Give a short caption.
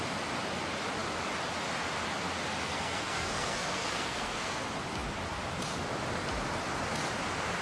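Steady rush of water from a river tidal bore surging upstream.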